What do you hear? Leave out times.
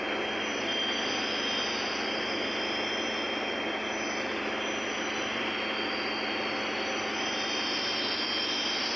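Ship's engine-room machinery running.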